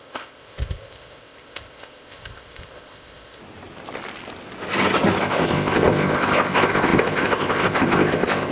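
A small A-frame chicken coop being moved over bare dirt: a couple of low thumps, then a loud, grainy scraping for about four seconds starting about four and a half seconds in.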